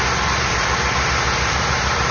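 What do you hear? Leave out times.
Ford 3610 tractor's three-cylinder engine running steadily under heavy load as it hauls a fully loaded sugarcane trolley across soft field ground.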